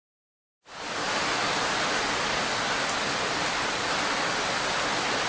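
A steady rushing noise, like rain or running water, comes in quickly about half a second in and cuts off abruptly near the end.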